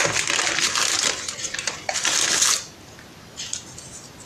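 Baking paper rustling and crinkling under the hands as a sheet of dough is rolled up, for about three seconds, then a faint brief rustle.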